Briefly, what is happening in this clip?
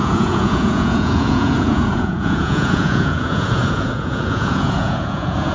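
Propane roofing torch burning steadily, its flame heating and melting the back of a modified bitumen roll as it is rolled out. A loud, even rushing noise with only slight dips.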